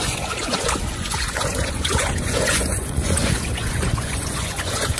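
Wind buffeting the microphone, with water splashing and dripping as a cast net is hauled in by its rope through shallow water.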